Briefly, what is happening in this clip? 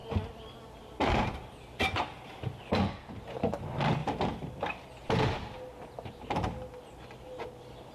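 Aluminium extension ladder clanking: a run of sharp metallic knocks and rattles, some with a brief ring, as it is shifted against log rafters and climbed.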